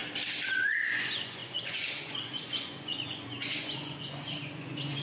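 Caged pet birds, parrots among them, chirping and calling over one another, with a louder rising call about half a second in.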